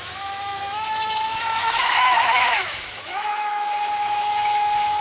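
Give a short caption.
High whine of a homemade RC rigger boat's electric motor and propeller running at speed.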